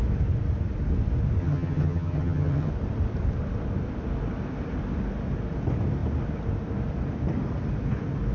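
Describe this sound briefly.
Low rumble and steady hum of a large cruise ship's machinery as it manoeuvres close alongside a quay, with wind gusting on the microphone.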